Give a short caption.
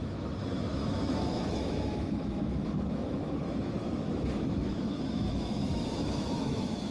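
Pesa Twist low-floor tram running along a street track and passing close by: a rumble of wheels on rail that swells as it comes near, with a high electric whine over it that fades and falls slightly in pitch as it moves away.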